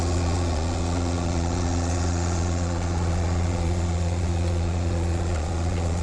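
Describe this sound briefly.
John Deere skidder's diesel engine running with a steady low drone.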